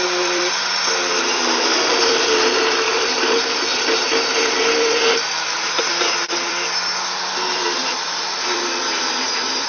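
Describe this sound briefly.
Power grinder running continuously as it grinds off the frame lugs inside a beehive box.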